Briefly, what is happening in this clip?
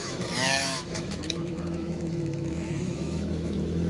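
Dirt bike engines revving on a motocross track.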